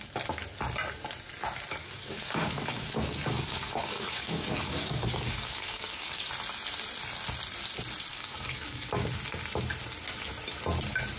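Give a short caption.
Vegetables sizzling in hot oil in a stone-coated nonstick wok as sliced carrots are stir-fried, with a wooden spatula clicking and scraping against the pan.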